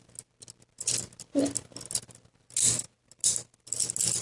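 Handcuffs being worked by hand with a handcuff key: five or so short bursts of clicking and chain rattle with quiet gaps between them.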